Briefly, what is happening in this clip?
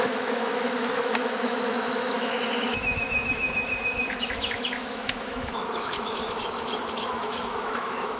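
Swarming honeybees buzzing: a steady, even hum of thousands of bees in the air as the swarm flies and gathers into a cluster.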